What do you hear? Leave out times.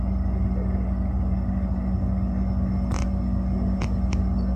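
Steady low machine hum that holds an even level throughout.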